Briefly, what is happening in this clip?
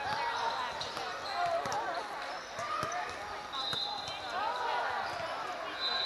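Gym sound of a basketball game: the ball bouncing on the hardwood court and sneakers squeaking briefly, under steady chatter and calls from many players and spectators, all echoing in a large hall.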